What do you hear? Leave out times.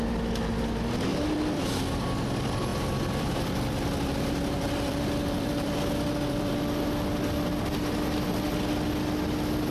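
Engine cooling fan of a Volvo B7TL double-decker bus whining steadily over the bus's low running and road rumble, heard from the lower deck.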